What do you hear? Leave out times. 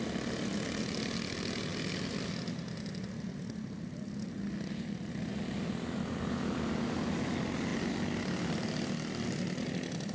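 A pack of dirt-oval racing go-kart engines running together in a dense, buzzing drone.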